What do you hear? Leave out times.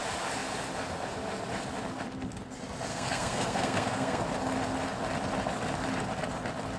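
Cream poured into hot caramelized sugar in a stainless steel pot.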